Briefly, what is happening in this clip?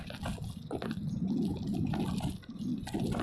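Wind buffeting the microphone of a camera on a moving bicycle, in irregular low rumbling gusts.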